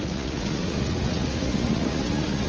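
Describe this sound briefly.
Heavy rain falling steadily.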